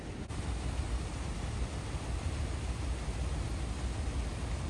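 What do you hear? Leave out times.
Water pouring over a low concrete weir in a steady rush.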